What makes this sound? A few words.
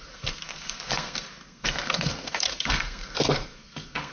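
footsteps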